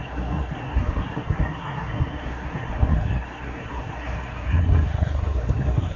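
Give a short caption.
An engine running, its pitch rising and falling now and then, over a heavy, uneven low rumble.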